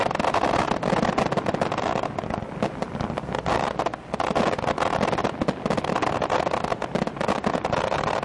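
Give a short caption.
Fireworks display: a continuous barrage of rapid bangs and crackling from aerial shells and fountains, with no pause.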